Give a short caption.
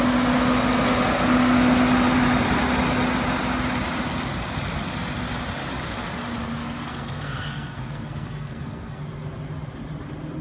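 Truck engine running as the truck is driven.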